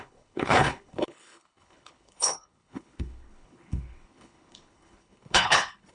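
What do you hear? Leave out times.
A knife chopping through a bar of dark chocolate on a cutting board.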